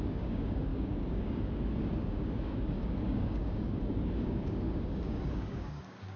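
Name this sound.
rumble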